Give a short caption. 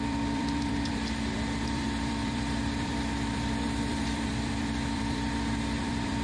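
The engine of heavy track-work equipment running steadily.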